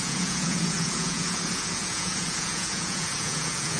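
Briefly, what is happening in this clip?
4 kW fiber laser cutting head cutting 12 mm stainless steel plate: a loud, steady hiss of assist gas blasting through the nozzle and the cut.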